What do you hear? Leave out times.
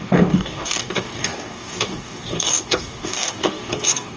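Ratchet wrench clicking in short runs as the cast-iron jointer's table bolts are backed out.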